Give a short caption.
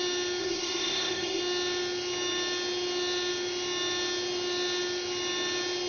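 Glass CNC milling machine's spindle running with a steady whine while its tool mills thick glass under a water coolant spray, with a hiss beneath.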